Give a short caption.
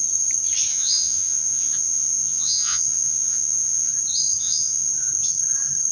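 A steady, high-pitched insect chorus of the forest.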